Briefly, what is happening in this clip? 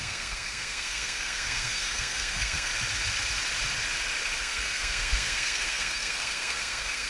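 Cautley Spout waterfall rushing close by in a steady hiss.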